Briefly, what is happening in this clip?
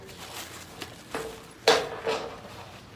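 Handling noise: a phone rubbing and scraping against a jacket sleeve as it is carried. It comes as a string of short rustles and scuffs.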